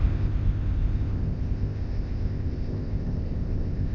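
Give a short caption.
Loud, steady wind rushing over the microphone of a camera moving at downhill speed.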